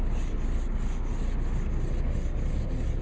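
Plastic ice scraper scraping frost off a car windshield in quick, rhythmic strokes, several a second.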